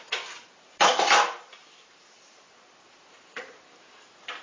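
Dishes clattering as kitchenware is moved on a cupboard shelf: one loud clatter about a second in, then a couple of light knocks.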